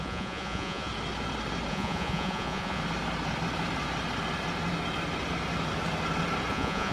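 A 2021 Ram 3500 dually pickup's engine idling steadily, a low, even hum.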